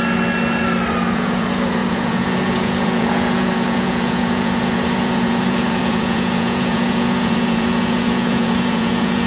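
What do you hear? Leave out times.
Rotary friction welding machine running with a steady mechanical hum.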